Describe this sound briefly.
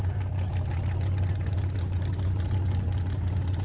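Drag race car engine idling with a steady low rumble, holding nearly constant.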